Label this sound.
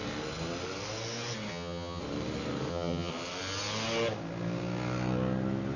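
scooter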